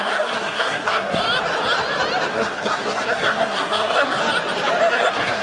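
Large audience laughing together, a dense, sustained wave of crowd laughter.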